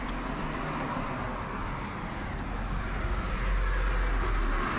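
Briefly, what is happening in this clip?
A car driving past on the street.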